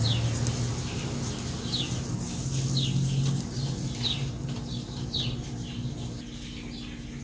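A small bird chirping faintly in the background, with short falling chirps about once a second, over a low steady hum. A single click comes near the end.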